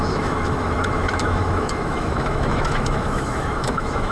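Pickup truck's engine and road noise heard from inside the cab while driving. The low engine hum eases a little under two seconds in, and short irregular clicks and rattles come through.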